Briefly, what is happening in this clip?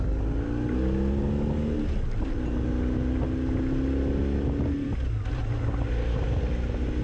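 Motorcycle engine accelerating, rising in pitch and dropping back at each gear change.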